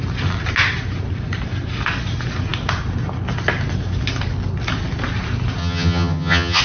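Paper being folded and creased by hand on a tabletop: faint scattered rustles and light ticks, a few more toward the end, over a low steady hum.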